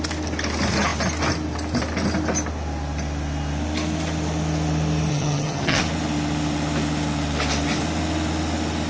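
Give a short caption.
Diesel engine of a Hitachi mini excavator running steadily, its pitch shifting a little as the hydraulics take load, with several thuds and rattles as buckets of cattle manure are dumped into a steel-sided trailer.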